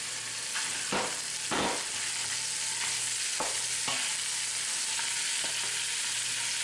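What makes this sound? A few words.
frying food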